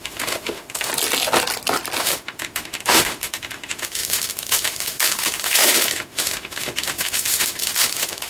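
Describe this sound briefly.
Plastic wrapping crinkling and rustling as it is handled, in irregular bursts with sharp crackles and light clicks.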